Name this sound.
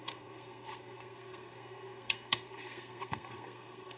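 screwdriver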